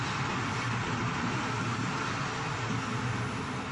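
Steady whir and low hum of running workshop equipment, holding an even level throughout.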